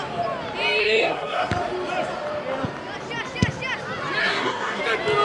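Football being played, with high-pitched shouts from the players on the pitch and several sharp thuds of the ball being kicked, the loudest about three and a half seconds in.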